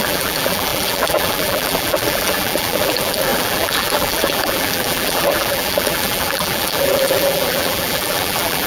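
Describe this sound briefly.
Underwater reef sound picked up by a submerged camera: a faint steady hiss with scattered, irregular sharp clicks and crackles.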